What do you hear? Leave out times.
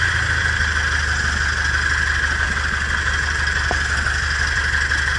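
Cessna 152's 110 hp four-cylinder Lycoming engine and propeller at low taxi power, heard inside the cabin as a steady drone.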